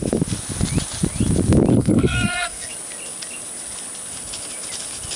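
A goat bleats once, a short quavering call about two seconds in. Before it comes rough bumping and rustling noise; after it, only a quieter steady background with a few faint high chirps.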